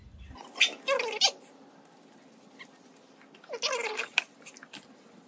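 Beagle puppy giving two short bouts of whining cries while being bathed, one about a second in and another about four seconds in, each falling in pitch.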